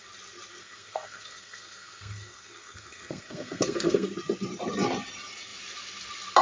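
Thick tomato-onion masala simmering in a pressure cooker with a faint hiss, then pieces of peeled taro root (arbi) tipped off a metal plate into it, landing with wet plops and splashes for about two seconds. A short loud knock near the end.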